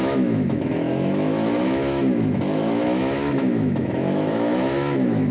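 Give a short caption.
Race-tuned Honda GTR150 single-cylinder motorcycle engine being revved on the stand.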